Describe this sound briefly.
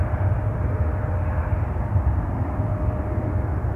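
Jet airliner noise at the airport: a steady low rumble with a faint steady whine above it.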